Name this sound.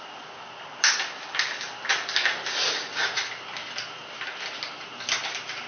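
foil packet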